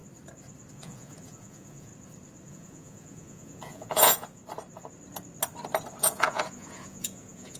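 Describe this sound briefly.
Metal hand tools clinking and clattering, as if someone is rummaging through them during a car repair.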